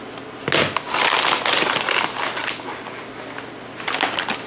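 Paper mailer envelope crinkling as small cardboard boxes are slid out of it, with a sharp rustle about three-quarters of a second in, a longer stretch of crinkling after it, and a brief rustle near the end.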